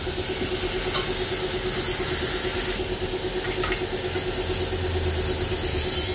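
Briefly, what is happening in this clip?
Gas cutting torch hissing steadily while cutting open a steel motorcycle muffler canister, over a steady hum; the hiss shifts in level a few times as the torch is moved.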